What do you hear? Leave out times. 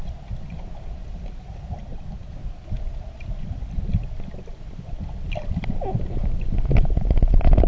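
Underwater sound as heard by a camera submerged in the sea.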